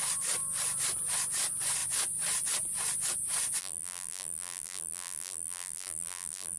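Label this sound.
hand saw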